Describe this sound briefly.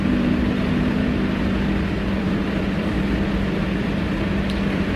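Steady background noise: an even hiss with a constant low hum, like a fan or air conditioner running in the room.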